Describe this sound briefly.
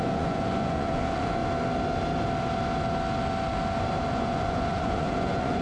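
FPV quadcopter's brushless motors and propellers whining at a nearly steady pitch in flight, with wind rush on the onboard camera's microphone.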